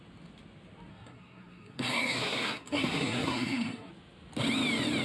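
Handheld electric drill boring into a palochina pine board in three runs of about a second each, its whine falling in pitch during each run.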